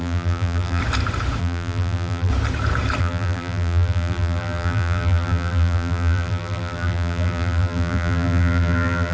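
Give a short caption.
Low, steady rumble of a kayak moving over calm water, heard through a GoPro mounted on the bow.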